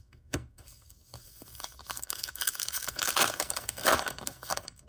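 A baseball card pack wrapper being torn open and crinkled. The crackling rips build from about one and a half seconds in and are loudest near the end.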